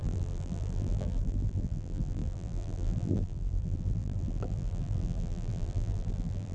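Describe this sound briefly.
Wind buffeting the microphone: a steady, uneven low rumble, with a few faint clicks scattered through it.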